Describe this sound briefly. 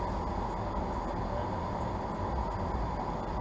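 Steady road and engine noise of a car driving on a snow-covered, slushy road, heard from inside the car's cabin.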